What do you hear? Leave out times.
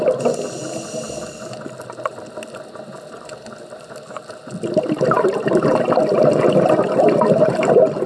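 Scuba diver breathing through a regulator.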